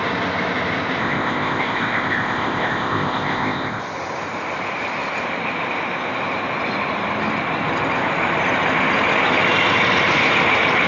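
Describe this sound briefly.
Diesel engine of an SU45 locomotive, a 12-cylinder V diesel, running with a steady heavy note.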